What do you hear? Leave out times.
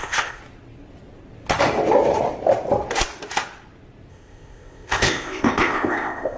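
Toy guns clicking and snapping as they are cocked and fired: irregular sharp clicks in clusters, some in quick runs, with short rattling bursts between them.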